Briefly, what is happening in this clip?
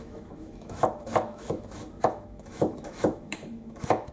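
Kitchen knife slicing carrots on a cutting board.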